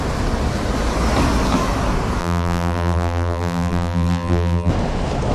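Street traffic: a steady low rumble of vehicle engines running.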